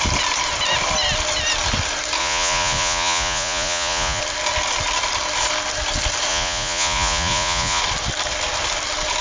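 Distant paramotor engine, a faint steady drone from the flying paraglider's propeller motor. Irregular low thumps and rumble, typical of wind buffeting the microphone, sit under it.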